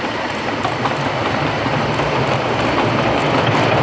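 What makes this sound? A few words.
train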